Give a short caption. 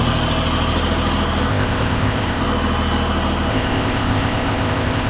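Volvo VNL semi truck's diesel engine idling loud and steady just after a cold start.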